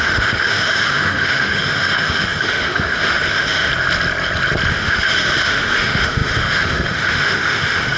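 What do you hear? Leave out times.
Small boat's motor running steadily under way, a constant whine with occasional light knocks from the hull on the chop.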